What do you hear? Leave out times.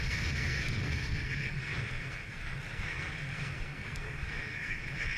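Steady hiss of a ride-on snow sled gliding over groomed snow, with a low rumble of wind on the microphone.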